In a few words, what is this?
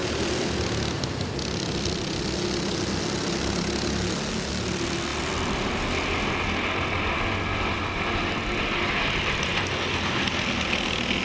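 go-kart engine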